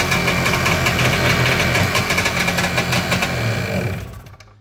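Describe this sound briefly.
Kawasaki two-stroke stand-up jet ski engine running just after being started on the electric starter.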